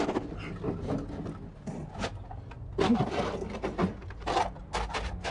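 A spade scraping and wet concrete mix being shovelled into a post hole and worked down around a steel pole: a run of short, irregular scrapes and soft knocks.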